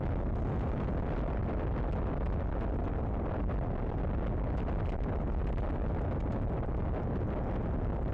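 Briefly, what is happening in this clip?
Loud, steady wind rush buffeting the microphone of a bicycle's front-mounted camera while riding at race speed in a pack.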